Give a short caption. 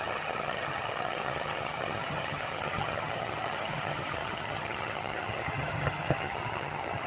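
Shallow river flowing over stones and old wooden piles: a steady rush of rippling water. A few brief knocks and bumps on the microphone.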